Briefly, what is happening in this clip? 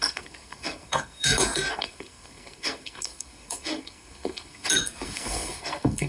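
Close eating sounds: a metal spoon clinking against a ceramic bowl, with three sharper ringing clinks, and soft chewing between them.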